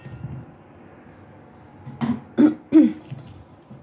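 A person coughing three times in quick succession, starting about two seconds in.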